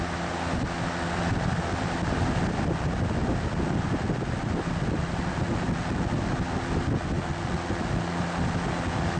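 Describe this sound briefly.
General Electric W-26 window box fan running on high: a steady rush of air from the blades over the low hum of its shaded-pole motor.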